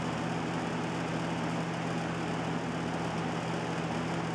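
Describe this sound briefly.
1994 Air King by Lasko 9733 20-inch box fan running, a steady motor hum over a rush of air.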